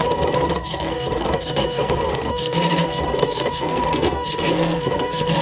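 Small stepper motors of a pen plotter built from old CD/DVD drive mechanisms buzzing in short stop-start bursts as they shift the pen, over a thin steady whine, with the ballpoint pen scratching across the paper.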